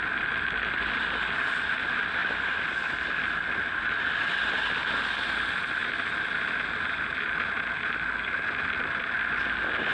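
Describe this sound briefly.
Steady rushing wind and tyre noise from riding a bicycle on a wet road, picked up by an action camera's microphone.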